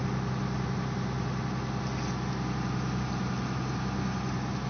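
Steady low drone of an engine running, heard inside the boat's wooden cabin, with an even hum that does not change.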